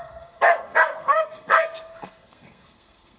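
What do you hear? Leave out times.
A small dog barking in short, sharp barks, singly and in quick runs of several.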